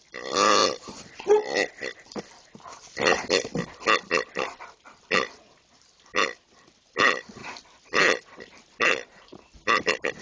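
Grey rubber pig dog toy squeezed over and over, giving a series of short pig-like grunts, mostly about one a second, with quicker runs of them around three and a half seconds in and near the end.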